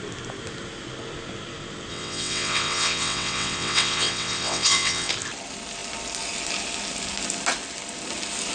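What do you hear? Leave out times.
Marinated, cornflour-coated chicken pieces deep-frying in hot rice bran oil.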